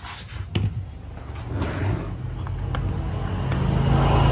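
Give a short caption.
A few sharp knocks as the rotary hammers are handled and set down on the concrete floor.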